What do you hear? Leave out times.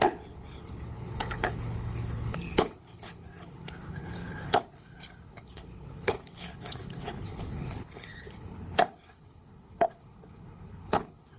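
Meat cleaver chopping raw chicken on a thick wooden chopping board.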